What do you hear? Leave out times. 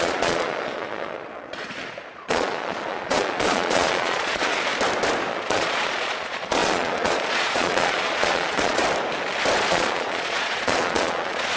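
Fireworks display: rapid sharp bangs of bursting aerial shells over a dense, continuous crackle.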